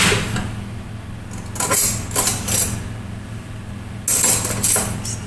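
Metal cutlery clinking in an open kitchen drawer as it is rummaged through for a teaspoon: a sharp clink about one and a half seconds in, and a quick run of clinks a little after halfway.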